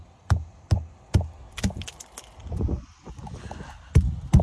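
Crusted ice cracking under a run of sharp knocks, about two a second at first, with two louder ones near the end.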